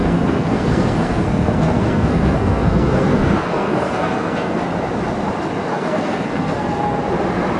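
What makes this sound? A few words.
train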